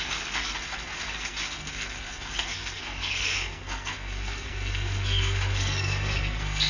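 Rustling and light knocking as wooden budgie nest boxes and a paper bag are handled on a wire cage, with a few faint bird chirps near the end.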